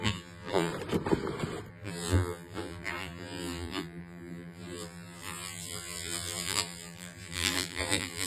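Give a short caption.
Clear plastic nail boxes clicking and tapping as they are handled and set down.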